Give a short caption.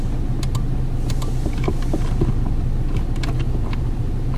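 Hands pressing and pushing on the plastic body control module box under the dash, making faint irregular clicks and taps over a steady low hum.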